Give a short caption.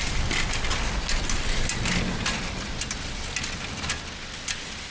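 A bicycle being wheeled and ridden, its tyres making a rolling noise on the ground and its chain and freewheel ticking, with many small clicks throughout.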